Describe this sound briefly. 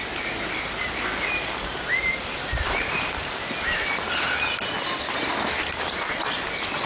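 Birds chirping and twittering on and off.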